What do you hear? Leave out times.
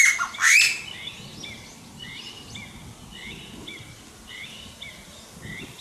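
Chinese bamboo partridge calling loudly, which the uploader takes for a threat to an intruder.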